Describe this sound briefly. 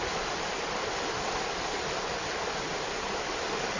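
Snowmelt forest stream running steadily.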